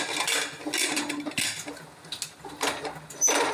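Pressure cooker lid being fitted and locked shut and its whistle weight pressed on: about six sharp metal clinks and scrapes, with a steady low hum underneath.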